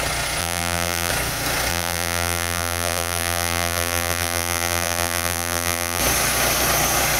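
Case 580E backhoe engine idling steadily, a little louder from about halfway through.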